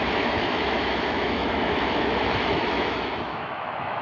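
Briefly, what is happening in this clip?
Bombardier Q400 turboprop airliner on its landing roll: loud, steady engine and propeller noise from its two Pratt & Whitney PW150A turboprops, with a faint tone that slowly sinks in pitch.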